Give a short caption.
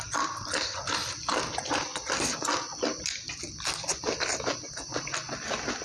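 Close-miked, wet mouth sounds of a person eating spicy food with his hands: chewing, lip smacks and sucking at his fingers, as many quick irregular clicks and smacks.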